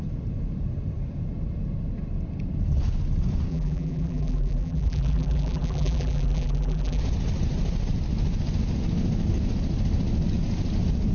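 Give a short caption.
Boeing 767 cabin noise from a window seat: a steady rumble of engines and airflow on the approach.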